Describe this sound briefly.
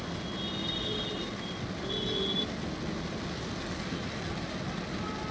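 Steady traffic and road noise from a moving vehicle on a wet road.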